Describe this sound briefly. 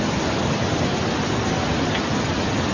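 Muddy floodwater rushing down a street in a fast torrent: a loud, steady rush of water.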